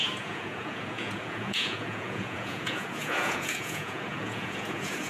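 Small handling sounds at a desk: two sharp clicks about a second and a half apart, then a soft rustle, over a steady faint hiss of room noise.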